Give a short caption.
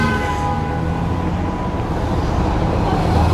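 Race-convoy motorcycles and cars passing on the road.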